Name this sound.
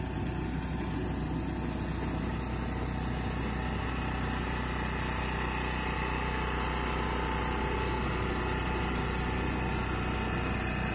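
reaper engine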